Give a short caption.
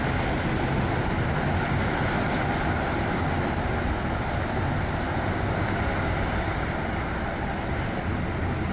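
Steady rushing noise of surf below, with a low rumble of wind on the microphone and no single wave standing out.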